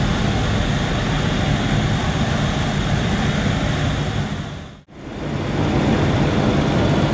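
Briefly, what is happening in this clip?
Steady outdoor vehicle hum and background noise.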